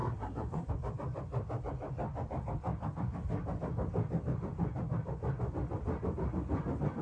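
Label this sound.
train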